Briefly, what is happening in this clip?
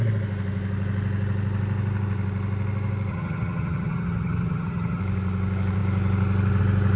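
Koenigsegg Agera RS's twin-turbo V8 starting.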